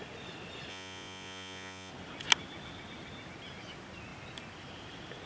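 Outdoor field ambience: a steady low hiss with faint, thin distant bird calls, and one sharp click about two seconds in.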